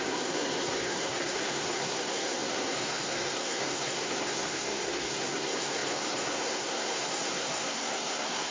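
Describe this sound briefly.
Four Saito 62 four-stroke glow engines on a large radio-control B-17 model running hard together, their slightly different speeds making the sound beat and waver.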